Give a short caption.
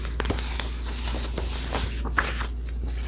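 Picture book being handled and its page turned.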